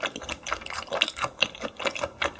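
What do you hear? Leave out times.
Close-miked mouth sounds of a person chewing food: a dense run of wet clicks and small crunches.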